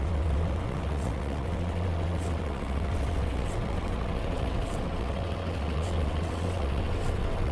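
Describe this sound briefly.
Class 144 Pacer diesel multiple unit passing close by, its underfloor diesel engines running with a deep pulsing rumble and steady hum.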